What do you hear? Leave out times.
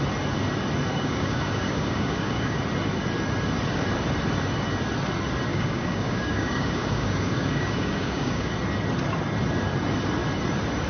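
Steady machinery noise of a flooring painting line, with conveyors, motors and cooling fans running together. It is a constant rush of noise with several steady high whining tones on top.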